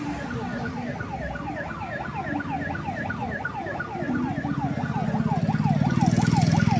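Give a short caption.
Emergency-vehicle siren in a fast yelp.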